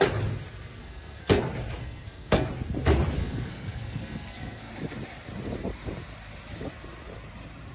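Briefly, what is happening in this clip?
Heavy diesel earthmoving machinery at work.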